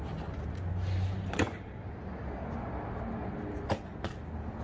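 BMX bike rolling on concrete with a steady tyre rumble, and sharp clacks of the bike hitting the ground about one and a half seconds in and again about three and a half seconds in.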